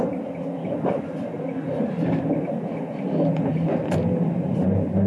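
Running noise of a 25T passenger sleeper coach on the move, heard from inside the compartment: a steady rumble from the wheels and rails with a few sharp clicks and knocks, and a louder low hum swelling near the end.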